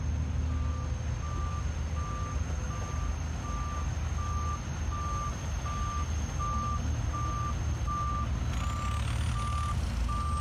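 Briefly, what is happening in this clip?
Diesel engines of heavy earthmoving machinery, a tipper dump truck and excavators, running with a steady low rumble.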